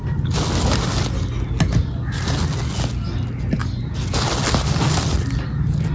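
Soft, intermittent crinkling and rustling of a plastic bag and crisp fried snacks being handled by hand, with a few faint clicks.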